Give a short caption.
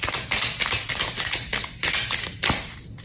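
Tarot cards being shuffled by hand.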